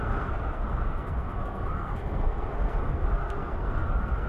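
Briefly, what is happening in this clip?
Wind buffeting the microphone and tyres rolling on asphalt as a Trottibike scooter coasts fast downhill: a steady rumbling rush with a wavering whine above it.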